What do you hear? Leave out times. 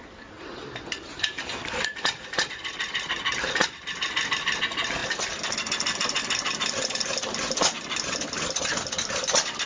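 Old Buzacott farm pump engine being started.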